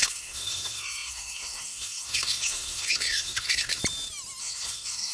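Cordless angle grinder cutting into a steel exhaust silencer casing: a steady high motor whine that sags and recovers as the disc bites, with screeching, wavering squeals of the disc on the metal.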